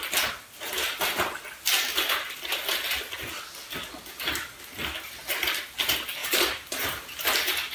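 Nunchaku being swung, making a string of swishing whooshes about one or two a second.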